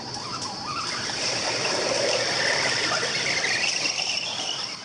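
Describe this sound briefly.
Whine of RC scale crawler trucks' small electric motors and gears, rising and falling with the throttle, over a steady high-pitched insect drone.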